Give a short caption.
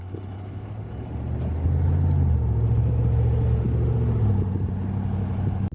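Fire engine's diesel engine running, loud and low, its pitch stepping up and down a few times.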